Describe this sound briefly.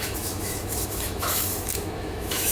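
Kitchen knife slicing through a baked apple cake.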